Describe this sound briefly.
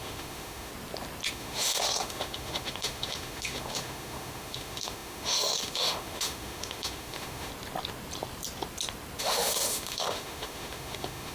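A person biting into and chewing juicy fresh pineapple.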